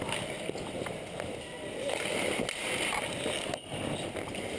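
Ice hockey skates scraping and carving on rink ice, with several sharp clacks of sticks and puck, and players' voices in the background.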